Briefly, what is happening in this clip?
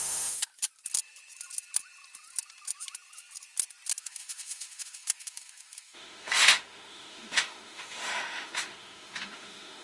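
MIG welder running on a steel tube frame.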